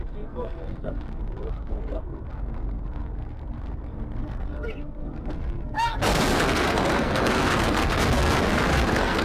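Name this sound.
vehicle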